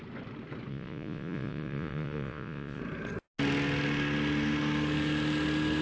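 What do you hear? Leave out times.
Small outboard motor pushing an open boat along at speed.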